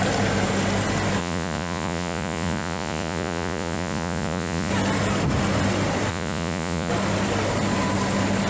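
Touchscreen self-service soda fountain pouring cola into a paper cup: a steady hiss of the stream and fizz over a steady hum from the dispenser. The pour cuts off near the end. There is a short knock about halfway through.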